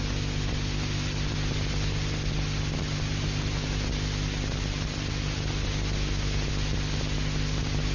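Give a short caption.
Steady electrical hum with a constant hiss and nothing else: the background noise of an old soundtrack recorded on VHS from a TV broadcast.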